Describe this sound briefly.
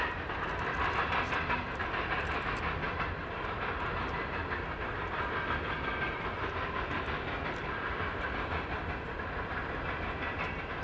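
Freight train of autorack cars rolling past: a steady rumble and clatter of steel wheels on the rails, with a high hissing noise over it.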